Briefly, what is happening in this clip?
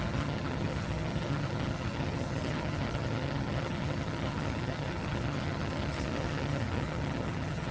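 Steady rush of a large waterfall pouring into a river pool: an even, unbroken wash of falling water.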